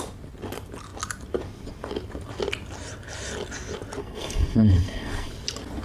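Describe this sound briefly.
Close-up crunching and chewing of thin, crisp ghost pepper chips: many small crackles and bites throughout, with a few short hums from the eaters.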